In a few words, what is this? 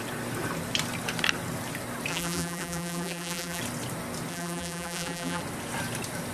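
faucet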